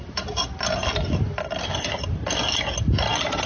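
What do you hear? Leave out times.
Hand tools on a rusty cast-iron gear housing.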